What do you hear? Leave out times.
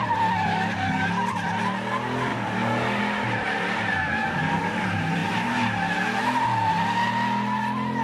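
Full-size GM C/K pickup doing donuts: its rear tyres squeal in a steady, slightly wavering screech while the engine revs rise and fall underneath.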